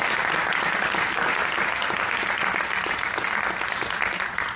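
Audience applauding: many hands clapping in a dense, steady patter that starts to die away at the very end.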